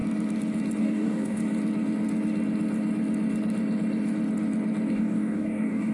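Model freight train running past, its cars rolling on the track with a steady, even mechanical hum.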